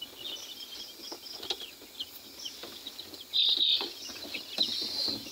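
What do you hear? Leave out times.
Young Fayoumi chickens peeping and chirping faintly, with scattered small clicks and scratches.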